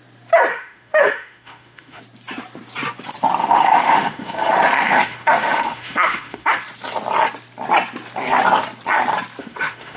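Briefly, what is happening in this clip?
Newfoundland–Labrador mix puppies playing.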